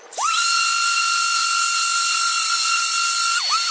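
Random orbit sander running on a hardwood cutting board with a Mirka Abranet mesh disc, played back at eight times speed so its motor sounds as a high, steady whine. It spins up about half a second in, and near the end its pitch drops sharply and comes back a few times.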